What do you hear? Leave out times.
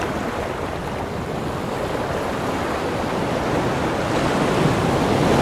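Ocean waves washing ashore.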